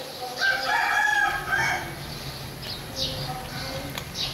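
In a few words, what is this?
rooster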